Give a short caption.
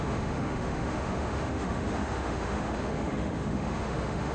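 A ferry underway: the steady drone of its engines, a low hum with a faint steady whine, mixed with an even rushing noise.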